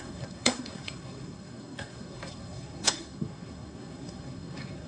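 Metal ladle stirring soup in a stainless steel pot, clinking against the pot a handful of times, the loudest about three seconds in.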